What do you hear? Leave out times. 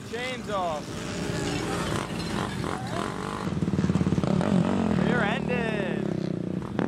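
Sport quad (ATV) engines running on a dirt track, with people shouting and whooping a few times over the engine noise.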